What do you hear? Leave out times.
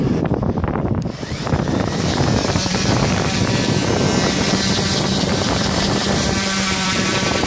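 Wind buffeting the microphone.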